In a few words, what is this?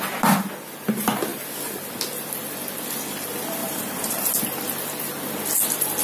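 dripping juice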